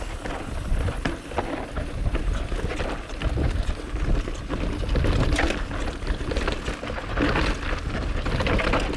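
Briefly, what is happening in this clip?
Mountain bike riding over rocky dirt singletrack: tyres crunching over dirt and loose rock, the bike rattling with frequent sharp knocks over the bumps, under steady wind rumble on the camera microphone.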